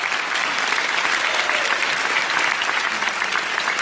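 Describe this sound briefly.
Large audience applauding steadily, many hands clapping at once.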